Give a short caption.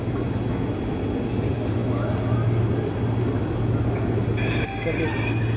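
Large multirotor camera drone hovering low, its rotors giving a steady low hum.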